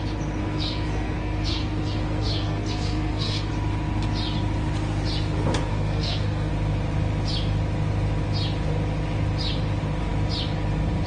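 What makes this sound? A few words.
bird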